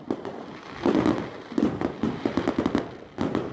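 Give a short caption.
Aerial fireworks going off in an unbroken barrage.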